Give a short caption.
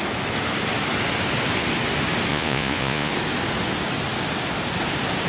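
Floodwater rushing in a torrent over steps and walls, a loud steady rush of water.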